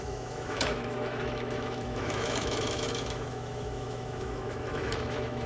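Benchtop drill press motor running with a steady hum while a Forstner bit drills PVC pipe, with a brief higher hiss of cutting in the middle. A sharp click comes about half a second in, and a fainter one shortly before the end.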